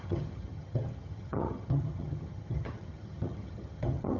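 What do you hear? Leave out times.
Wooden rolling pin rolling dough out flat on a wooden board.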